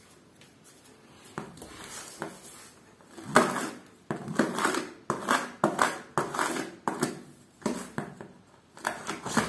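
Scissors cutting through packing tape and plastic wrap on a cardboard carton, then hands pulling the cut tape: a quick run of short scraping and ripping noises starting about three and a half seconds in.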